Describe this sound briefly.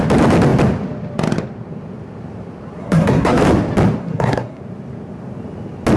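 Fireworks going off in rapid volleys.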